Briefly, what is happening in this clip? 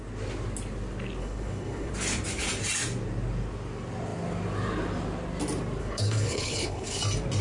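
Steel spoon stirring water and chopped mint in a stainless steel pot, clinking against the pot now and then.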